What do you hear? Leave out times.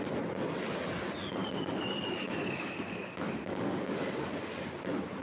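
Fireworks display going off in a dense, continuous barrage of bangs and crackles.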